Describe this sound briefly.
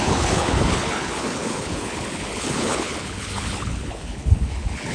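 Wind buffeting the microphone over the steady wash of sea water.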